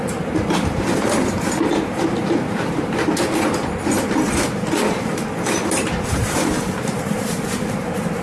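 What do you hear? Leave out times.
Budgerigars chattering in a cage.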